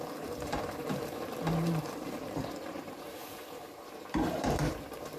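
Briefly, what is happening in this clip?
Fish and vegetables simmering in a stainless steel pot on a gas stove, a steady low bubbling.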